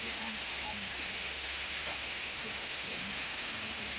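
Steady rushing water noise, with faint voices talking in the background.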